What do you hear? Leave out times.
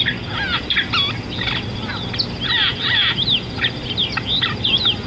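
A chorus of wild birds calling over the water.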